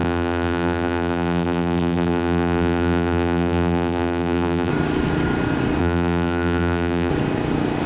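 Steady low mechanical hum from a distant engine, unchanging throughout, with a faint high steady tone above it.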